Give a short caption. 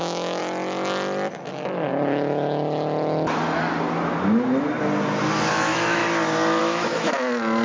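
A succession of different cars accelerating hard away, one after another, each engine's pitch climbing and dropping back as it revs through the gears, with sudden switches from one car to the next.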